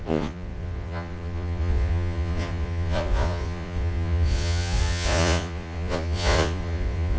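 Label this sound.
cordless drill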